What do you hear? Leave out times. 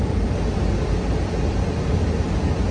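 Cabin noise inside a Boeing 717 airliner: a steady, unbroken rush of engine and airflow noise, heaviest in the low end, with a faint steady hum.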